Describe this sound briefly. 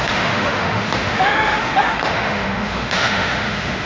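Ice hockey play in a rink: sharp irregular clacks of sticks and puck striking the ice and boards over a steady background of arena noise, with scattered shouts from spectators and players.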